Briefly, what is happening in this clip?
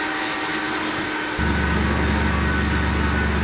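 A steady background hum runs throughout.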